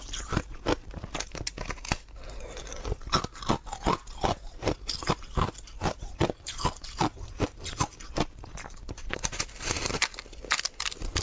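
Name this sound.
ice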